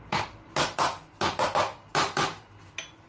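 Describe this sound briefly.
Garlic cloves being grated on a metal hand grater.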